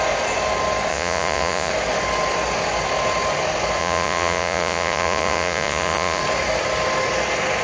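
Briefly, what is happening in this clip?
HO-scale model locomotive running on the layout: a steady engine drone with held whining tones.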